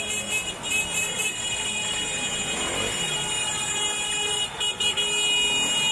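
Several car horns honking, held and overlapping, over the noise of slow traffic, with some shouting voices mixed in.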